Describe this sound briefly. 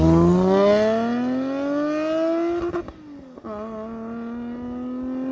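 VW T2 bus with a Subaru EZ30R 3.0-litre flat-six on an open exhaust, accelerating hard away.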